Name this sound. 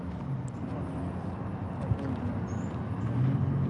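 car engine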